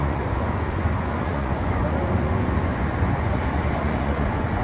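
Steady low rumble of distant road traffic, with no separate events standing out.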